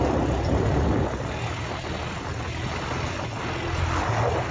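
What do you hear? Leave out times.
Honda ATV's engine running steadily under way.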